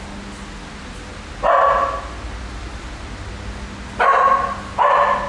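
Border collie puppy barking three times: one short bark about one and a half seconds in, then two close together near the end.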